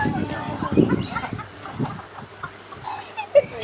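Indistinct voices talking in the background, with low thuds in the first two seconds.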